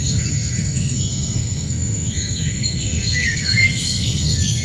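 Forest ambience: birds chirping on and off over a steady high insect drone and a low rumble.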